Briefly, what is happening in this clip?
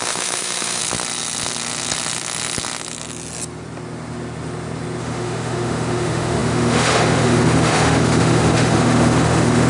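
TIG welding arc on an aluminum forging, a steady buzz and hiss while filler rod is fed into the weld.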